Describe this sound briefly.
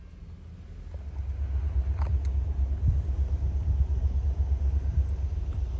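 Railroad crossing bell ringing in evenly spaced strokes over a faint low rumble.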